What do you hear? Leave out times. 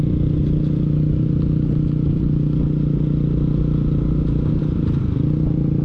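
Motorcycle engine running at a steady pace while riding, with a constant low rumble underneath.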